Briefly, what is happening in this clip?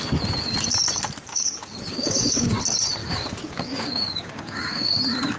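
Pigeons' wings flapping and clattering in bursts as the birds are grabbed and handled in a crowded pen, with low pigeon coos among them.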